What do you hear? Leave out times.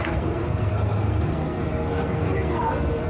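Cardboard snack box and foil chip pouch being opened and handled.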